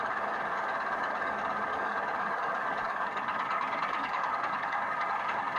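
Model train running on an EM gauge layout: a steady whir with faint rapid ticking, a little louder from about halfway through.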